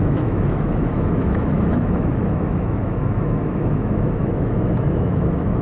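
Diesel shunting locomotive running steadily as it hauls a second locomotive slowly along the track, a steady low rumble with a few faint clicks from the moving stock.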